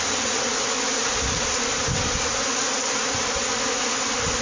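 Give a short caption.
Honeybees buzzing steadily around an opened hive, the air thick with flying bees.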